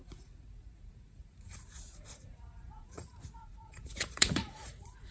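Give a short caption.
Felt-tip marker drawing on paper: faint, short scratchy strokes in quick succession.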